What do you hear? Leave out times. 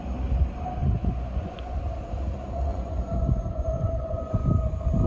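An electric commuter train approaching the platform.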